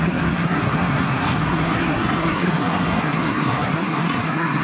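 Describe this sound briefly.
Ford diesel truck engine idling steadily just after a tow-start, its first run after years of sitting.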